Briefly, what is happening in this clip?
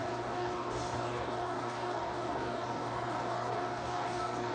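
Electric motor and gear reducer driving a Readco twin-shaft jacketed continuous mixer, running with a steady hum and several held tones.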